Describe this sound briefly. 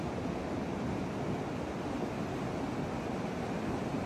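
Steady rushing of fast-flowing, muddy floodwater from a river over its banks, a dense even roar without breaks.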